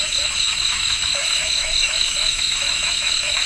顏氏牧場, 桃米里, Taiwan - Frogs chirping and Insect sounds
Frog sounds, Insect sounds